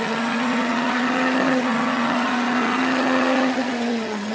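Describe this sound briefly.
Onboard sound of an LMP2 prototype's Gibson 4.2-litre V8 racing engine under full load.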